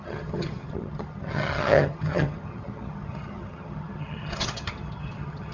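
Hands handling things in a wooden box: tissue paper rustling and a leather notebook being rubbed and moved. The loudest moment is a rustle with a soft knock between one and two seconds in, and there are a few quick light clicks about four seconds in.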